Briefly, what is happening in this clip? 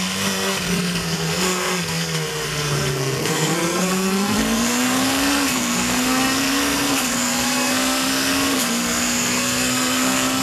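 Caterham's 2.3-litre Cosworth four-cylinder engine, heard from the cockpit, pulling hard out of a slow corner.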